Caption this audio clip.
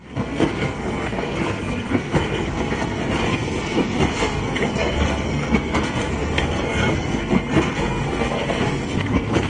An old dishwasher which almost holds a beat.
rhythmic, washing, rhythm, naturalbeat, running, dishes, kitchen, dishwasher, wash, cleaning, water